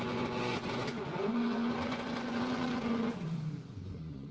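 Drag car doing a burnout: the engine revs sharply up to high rpm and is held there with the tyres spinning. It dips briefly about a second in, then drops back toward idle about three seconds in.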